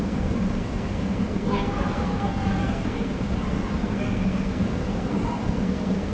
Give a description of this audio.
Chapter VIII of Ascolto il tuo cuore, città. I listen to your heart, city, Saturday March 14th 2020. Fixed position on an internal terrace at San Salvario district Turin, four days after emergency disposition due to the epidemic of COVID19. Start at 6:35 p.m. end at 7:25 p.m. duration of recording 50'30''